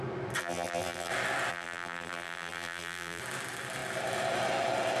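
A 6010 stick electrode's arc is struck about half a second in, then runs as a steady crackling hiss while the root pass is welded uphill on pipe. A steady low hum sits underneath.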